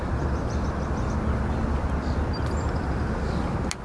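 Steady wind buffeting the microphone, with a few faint high bird chirps and one sharp click near the end.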